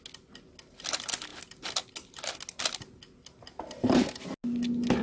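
Light clicks and taps as an air fryer's basket is handled, then a clunk about four seconds in as the basket slides back into the fryer. After that the fryer's fan starts with a steady hum.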